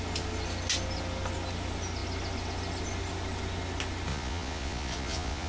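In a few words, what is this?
crystals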